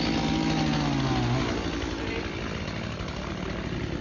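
Gasoline chainsaw running at high revs; its steady engine note drops away about one and a half seconds in, and a quieter engine sound carries on.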